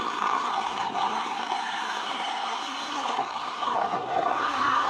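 Small battery-powered electric chainsaw running steadily while its chain cuts into a wooden plank, growing a little louder near the end. The chain is dull and worn, so it cuts slowly.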